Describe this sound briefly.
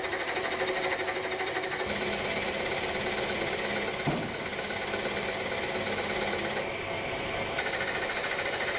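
Two CKD Nikki Denso τDISC ND140 direct drive servo motors swinging arms through rapid high-speed positioning moves: a loud, dense mechanical rattle with a steady whine.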